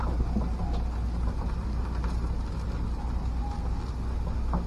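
Shredded-potato pancake batter sizzling steadily in oil in a frying pan, over a steady low hum, with a few light clicks.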